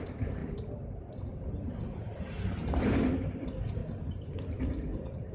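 Mercedes-Benz Citaro city bus under way, heard from inside: a steady low engine and road rumble, with a brief louder swell about three seconds in.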